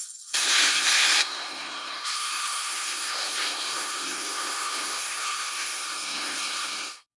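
Gas welding torch flame hissing. It starts loud about half a second in, then holds a steady hiss while the flame melts filler rod into a steel body panel, and it cuts off abruptly near the end.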